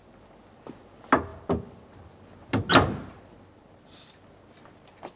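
Wooden doors being shut: two sharp knocks about one and a half seconds in, then a louder double thud a second later.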